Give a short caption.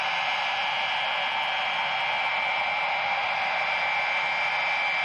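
Boeing 707's four Pratt & Whitney JT3D turbofans running steadily on the ground: a loud, even rush with a high-pitched whine of several held tones.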